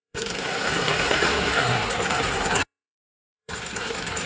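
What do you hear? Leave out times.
Engine of a self-loading concrete mixer truck running while its hydraulic loading bucket is lifted, a steady mechanical drone.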